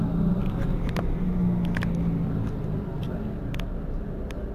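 Mercedes-Benz Citaro G C2 articulated bus engine idling steadily with a low hum, with a few short sharp clicks.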